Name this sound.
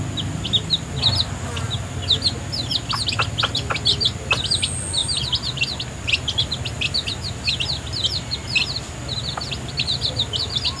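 chicks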